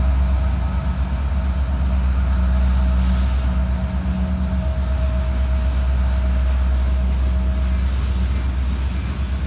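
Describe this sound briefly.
Canadian National freight train passing.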